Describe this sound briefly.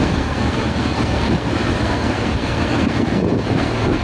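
Motorcycle engines idling and running at walking pace, a steady low hum.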